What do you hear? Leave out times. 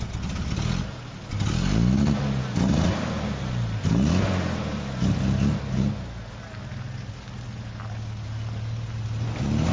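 Nissan GQ Patrol engine revving hard in repeated bursts, pitch climbing and falling with each push, as the 4x4 tries to climb a muddy hill with its tyres spinning in the mud.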